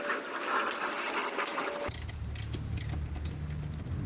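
Refrigerant hissing through an AC condenser's brass service valves as they are opened with an Allen key, with a few metal clicks from the key. About halfway through, the hiss gives way abruptly to a low, steady machine hum.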